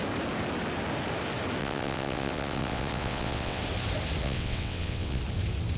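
Quarry blast just set off: a steady, loud rumble of noise with falling debris, the deep rumble growing stronger over the last couple of seconds.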